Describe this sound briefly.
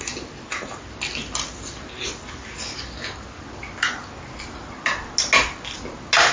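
Metal chopsticks clicking and scraping against a stainless steel divided meal tray: a few sharp, scattered clicks.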